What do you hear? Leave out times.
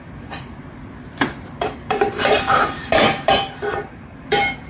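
A long wooden spoon scraping a fried egg out of a nonstick frying pan and knocking against a stainless steel mixing bowl: a string of short scrapes and clinks.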